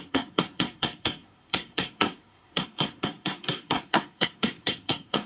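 A heavy screwdriver tapping rapidly on the metal can of an old AF116 germanium transistor, about four sharp taps a second with a couple of brief pauses. The transistor is under current, and the taps are meant to shake loose and burn off the tin whiskers shorting inside it.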